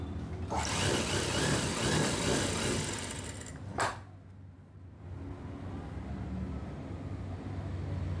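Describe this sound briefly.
Industrial sewing machine stitching in two runs.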